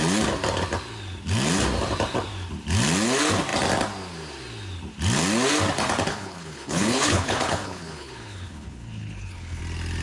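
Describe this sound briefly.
Porsche 911 Carrera 4 GTS (991.2) twin-turbo flat-six idling through an Armytrix valved sport exhaust with dual tips.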